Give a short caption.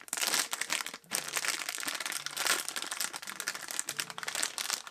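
Metallic foil blind-bag wrapper crinkling and crackling as it is handled and torn open.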